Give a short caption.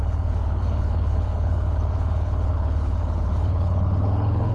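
A 2018 Harley-Davidson Sport Glide's Milwaukee-Eight 107 V-twin runs steadily under way through a Bassani Road Rage 2-into-1 exhaust, with a deep, even engine note.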